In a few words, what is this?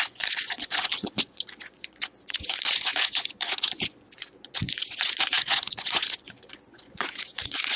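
card wrapper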